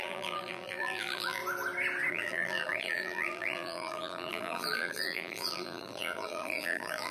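Many caged white-rumped shamas (murai batu) singing at once in contest: a dense, unbroken tangle of quick overlapping chirps and whistles.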